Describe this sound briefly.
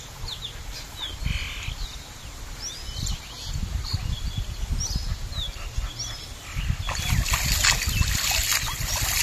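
Small birds chirping over a low rumble.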